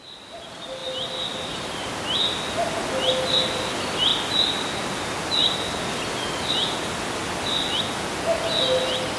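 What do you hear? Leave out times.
Forest ambience of birds calling over a steady hiss.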